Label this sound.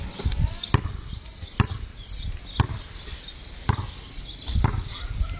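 basketball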